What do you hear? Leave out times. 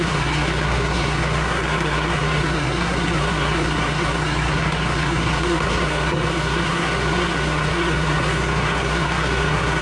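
Small gas engine of a Crimson 27-ton log splitter running steadily at constant speed while the splitter is worked, its pitch shifting slightly a few times.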